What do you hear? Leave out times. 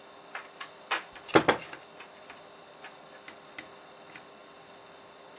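Flat-blade screwdriver prying between the skirt and the can of a Turnigy RotoMax 50cc brushless motor, working the skirt loose. It gives scattered metal clicks and scrapes.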